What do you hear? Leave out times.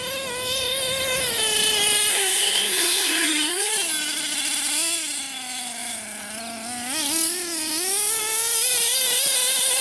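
Small nitro engine of an HPI Trophy 4.6 RC truggy revving up and down as the truck is driven around, its high buzzing pitch rising and falling again and again.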